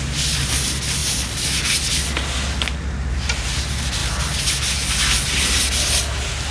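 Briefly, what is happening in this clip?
Sandpaper rubbing against burl wood spinning on a wood lathe, a hissing scratch in repeated strokes that breaks off briefly a few times.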